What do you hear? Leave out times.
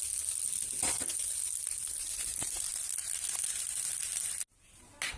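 Rice and Maggi noodles sizzling in a hot pan while a metal spatula scrapes and stirs them, with frequent short scrapes over a steady sizzle.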